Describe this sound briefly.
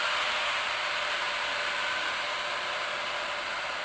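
Zip-line trolley running along the steel cable.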